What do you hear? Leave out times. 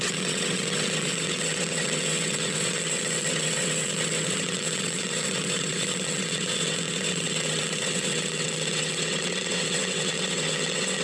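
Bergen Industrial Twin two-stroke gas engine on an RC helicopter being pull-started on half choke.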